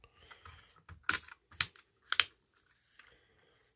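Small plastic clicks and taps from a Playmobil toy motorcycle being handled and rolled on a tabletop, with three sharper clicks about half a second apart midway.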